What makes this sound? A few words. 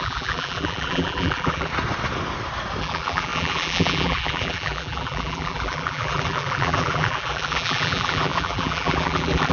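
steam locomotive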